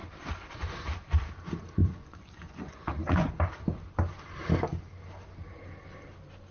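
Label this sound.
water tap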